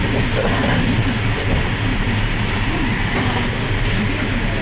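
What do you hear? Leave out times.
Steady noise of a restaurant air conditioner running.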